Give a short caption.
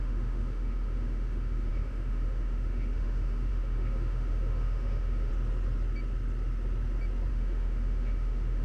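Inficon D-Tek Stratus refrigerant leak detector ticking slowly and evenly, at its resting rate with no refrigerant detected.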